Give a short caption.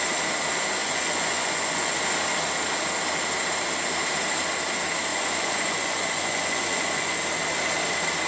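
CNC lathe turning a brass workpiece: steady machining noise of the spindle, cutting tool and coolant spray, with a hissing wash and a few steady high tones.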